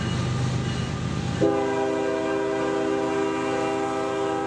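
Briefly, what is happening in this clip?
Freight locomotive air horn (Union Pacific GE AC45CCTE) sounding the grade-crossing signal: long, long, short, long, several pitches at once. The locomotive's engine and the freight cars' wheels clicking over rail joints carry on under the horn and after it as the train passes.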